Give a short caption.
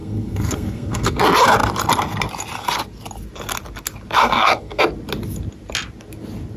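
Close-up handling of a plastic cosmetic case and a lip gloss tube: scraping and rustling.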